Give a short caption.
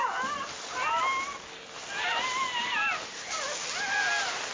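Four-week-old red fox cubs whimpering.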